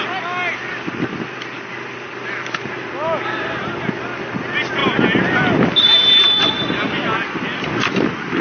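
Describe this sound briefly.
Shouting voices of players and coaches across a soccer field, heard from a distance.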